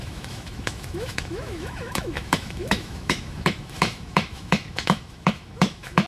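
Machete blows striking wood: a couple of scattered strikes, then a steady run of sharp knocks about three a second.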